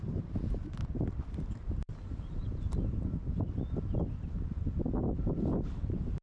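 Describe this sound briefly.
Footsteps on a dirt woodland path, with wind buffeting the microphone and faint birds chirping.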